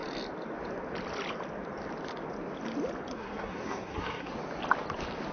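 Steady rush of flowing river water, with a few faint clicks and knocks.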